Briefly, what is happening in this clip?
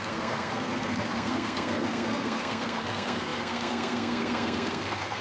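Model trains running on a layout: motor hum and wheels rumbling along the track.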